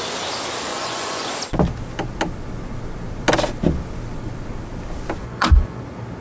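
A steady hiss that cuts off about one and a half seconds in, giving way to quiet room tone with scattered small clicks and soft knocks of handling. About five and a half seconds in comes a sharp click and low thump as a jack plug is pushed into an acoustic guitar's end-pin output jack.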